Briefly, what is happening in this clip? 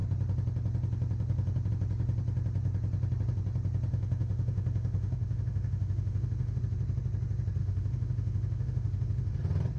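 Suzuki Raider Fi 150's single-cylinder engine breathing through an aftermarket black Indo exhaust can, idling steadily.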